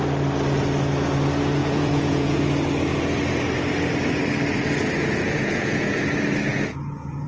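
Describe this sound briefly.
Crawler bulldozer's diesel engine working close by as the machine pushes wet soil, a loud, steady, deep drone.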